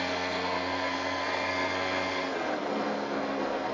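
Small motor-scooter engine running steadily with a high-pitched whine, then dropping in pitch and settling lower about two and a half seconds in as the throttle is eased off.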